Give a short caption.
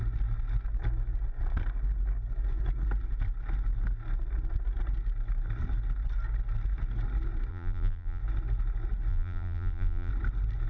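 Steady rumble of wind and ride vibration on a frame-mounted GoPro as a Trek Slash 7 mountain bike is ridden over a dirt trail, with scattered clicks and knocks from the chain and frame over bumps.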